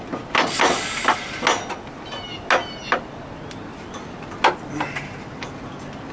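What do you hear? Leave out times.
Hand ratchet clicking in short, uneven strokes while loosening the side-step mounting bolts under a pickup.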